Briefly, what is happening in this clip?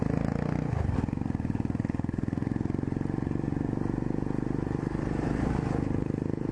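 Yamaha XT660Z Ténéré motorcycle's single-cylinder engine running steadily under way, its pitch rising and falling a little with the throttle.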